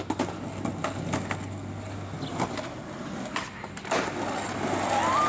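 Skateboard on pavement: a run of sharp wooden clacks from the deck and wheels, with a loud landing clack about three and a half seconds in as the skater drops off a curb. Rolling wheel noise then grows louder toward the end.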